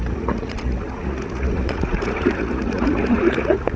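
Water of a shallow irrigation ditch flowing and lapping around inner tubes, a steady rushing haze with a low rumble. Faint voices talk in the background about halfway through, and a single sharp click sounds near the end.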